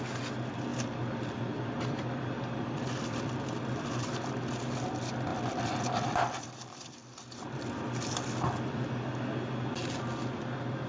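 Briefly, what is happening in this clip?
Thin plastic film crinkling as it is wrapped over the tops of iced drink cups, with a few sharp clicks as clear plastic dome lids are pressed on, over a steady low hum.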